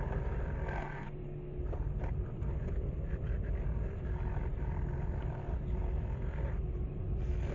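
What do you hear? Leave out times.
Scroll saw running steadily, its blade cutting small pieces of cedar, the cutting noise rising and falling as the wood is turned into the blade, with a few sharp clicks.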